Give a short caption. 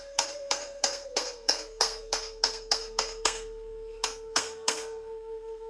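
Small hammer tapping a chasing punch into a silver sheet set in black pitch.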